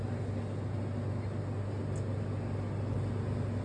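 Steady low motor hum with an even rush of air: an electric blower or fan running at a charcoal grill.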